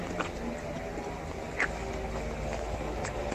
Sound effects > Human sounds and actions
MASTURBATION AMATEUR
MASTURBATE MY WET PUSSY there is only sound but very exciting for you I'm really excited that you're listening to me masturbate on the phone in secret. I AM A VIRGIN Big Tits,Masturbate,masturbated Masturbation,PussyShaved,Pussy,Sucking,Solo,Real Orgasm,amateur
amateur, masturbation, orgasm, pussy